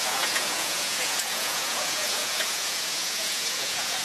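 Kielbasa sausages and onions sizzling on a large round griddle pan: a steady hiss.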